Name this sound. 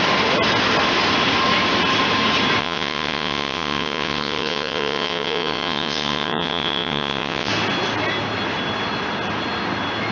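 train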